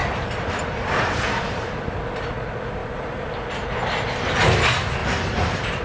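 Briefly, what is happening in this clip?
Double-stack intermodal freight train rolling past: steady rumble of wheels on rail with a steady hum, and several short, louder bursts of clanking or squealing from the passing cars.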